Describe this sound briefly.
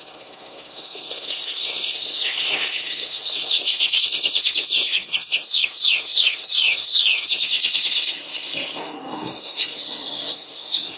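Forest ambience.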